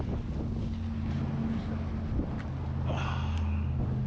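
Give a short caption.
Strong wind buffeting the microphone over choppy water lapping and splashing against the breakwater rocks.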